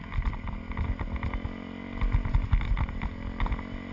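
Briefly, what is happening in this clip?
2001 Yamaha YZ426F's four-stroke single-cylinder engine running as the bike is ridden.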